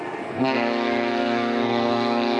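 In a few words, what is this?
ship horn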